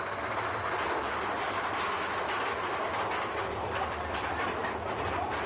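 Mine-train roller coaster cars rattling and clattering along the track, heard from on board as a steady running noise.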